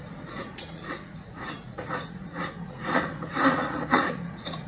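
Repeated ratcheting clicks, about two a second and loudest around three to four seconds in, as screws are driven into an electric orange juicer's plastic housing during reassembly.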